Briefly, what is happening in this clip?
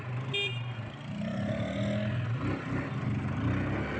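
Small motorcycle engine running steadily.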